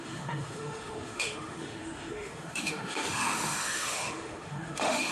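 A metal slotted spoon stirring diced potatoes in a masala gravy in a metal pot, the masala sizzling with about half a cup of water just added. A few sharp clinks of the spoon against the pot, with the hiss louder in the middle.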